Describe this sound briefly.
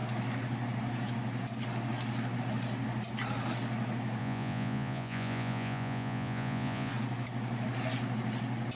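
A metal slotted spatula scraping and clicking against a stainless steel skillet as a wine and stock sauce is stirred, in short irregular strokes. A steady low hum runs under it and is the loudest sound.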